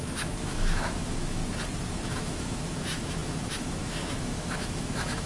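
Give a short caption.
Black Sharpie felt-tip marker drawing on paper.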